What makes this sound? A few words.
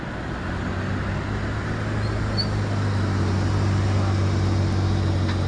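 vehicle engine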